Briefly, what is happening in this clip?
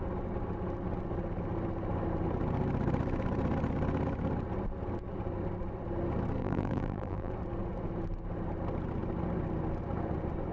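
2000 Harley-Davidson Sportster 883's air-cooled V-twin Evolution engine running under way through tapered mufflers with the baffles fitted. The engine note rises and drops several times as the bike changes speed.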